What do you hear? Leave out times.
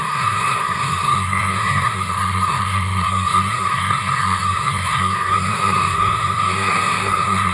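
DJI Phantom quadcopter's four motors and propellers running steadily in flight, picked up through a GoPro's waterproof case. It sounds like a steady high whine over a low hum, wavering slightly in pitch.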